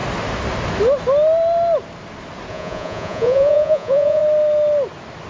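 Two hooting calls, each a short rising note followed by a longer held one that drops off at the end, over the steady rush of stream water.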